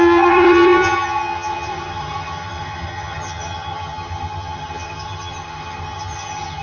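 Steam locomotive whistle blowing for under two seconds from a departing train: a high note, and a lower one that rises slightly and lingers a moment longer. Then only the faint sound of the train fading away.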